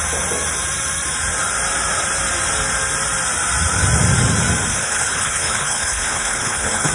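Steady hiss of a dental dry field system's suction drawing air through the tubing on the cheek retractor, with a brief low rumble about three and a half seconds in.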